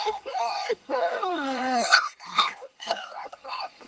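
Young puppies whining: a run of short, high, arching cries a few times a second, with one longer cry about a second in that slides down in pitch.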